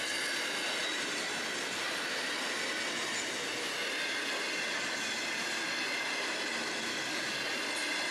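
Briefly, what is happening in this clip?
Container freight train wagons rolling steadily past, with several high steady squealing tones over the wheel noise.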